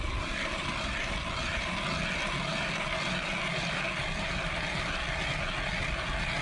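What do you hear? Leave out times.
Hand ice auger drilling through lake ice, a steady grinding of the blades cutting.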